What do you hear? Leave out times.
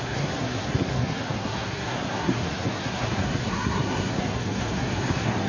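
Ocean surf: small waves breaking and washing steadily, with wind rumbling on the microphone.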